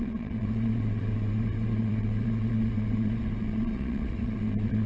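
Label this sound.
aircraft engine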